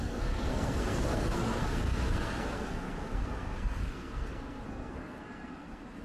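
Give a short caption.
A small kei car drives past.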